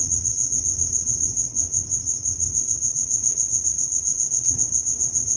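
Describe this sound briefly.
Cricket-like insect chirping: one high, steady tone pulsing rapidly and evenly without a break.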